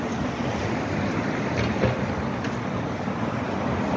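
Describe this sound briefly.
Steady city street noise: traffic and tyres on a wet road, with some wind on the microphone.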